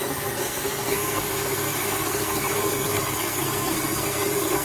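KitchenAid Artisan stand mixer running at a steady speed, its flat beater working thick choux pastry dough in the stainless steel bowl.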